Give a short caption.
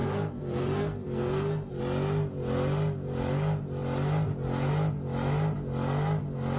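A Chevrolet Silverado pickup doing a burnout: the engine is held at steady high revs while the rear tyres spin and smoke. The sound pulses in a quick, even rhythm.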